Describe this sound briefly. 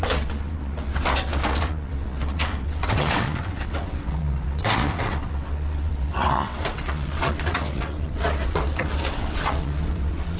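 A race car's 4-litre six-cylinder engine idling with a steady low rumble while the car stands still. Over it comes a run of sharp clicks and knocks as the driver moves about in the cockpit.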